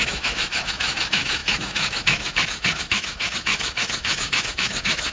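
Wire brush scrubbing a poured concrete wall in rapid, even back-and-forth strokes: cleaning paint and loose concrete from beside a crack to prepare it for injection repair.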